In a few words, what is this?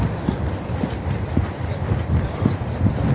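footsteps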